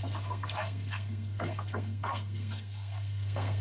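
A wooden spoon stirring and scraping a tomato-paste sauce in a pan on a gas hob, in a handful of short, separate scrapes over a steady low hum. The soft sizzle of the sauce grows near the end.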